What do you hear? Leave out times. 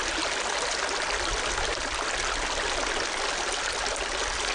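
Small mountain creek running steadily, an even rush of water trickling over rocks.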